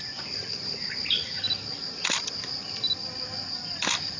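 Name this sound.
camera shutter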